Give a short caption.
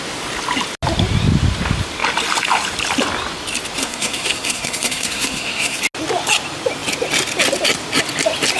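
Shallow stream water splashing and trickling as hands scrub and rinse something in it, with many short irregular splashes.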